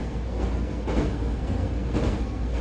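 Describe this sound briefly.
JR Kyushu 819 series DENCHA battery-electric train running at a steady speed, heard from inside the car: a steady low rumble and hum with repeated wheel clacks over the rail joints.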